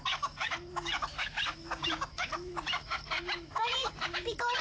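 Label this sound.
partridge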